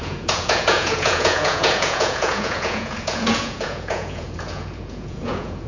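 A small group applauding, with many quick claps starting abruptly about half a second in and dying away by about four and a half seconds.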